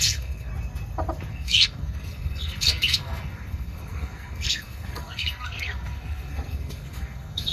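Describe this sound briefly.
Budgies chirping and chattering.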